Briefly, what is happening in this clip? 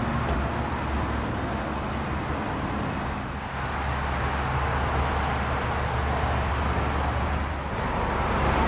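Ford Explorer Sport Trac's 4.0-litre single-overhead-cam V6 idling steadily.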